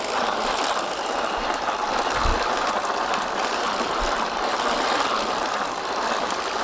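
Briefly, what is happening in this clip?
Crickets chirping in a steady high trill.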